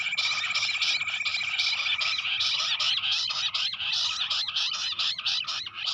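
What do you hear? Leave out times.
Bush quail calling in a loud, dense chorus of rapid chirps, a quail hunting call used to lure the birds.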